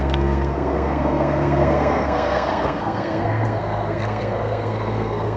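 A motor vehicle's engine running, its low hum shifting pitch and swelling about one and a half to two and a half seconds in, then easing off. A spoon clinks lightly against a clay bowl near the start.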